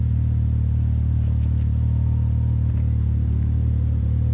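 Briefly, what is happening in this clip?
Off-road vehicle engine running at a steady, even speed, holding one pitch throughout.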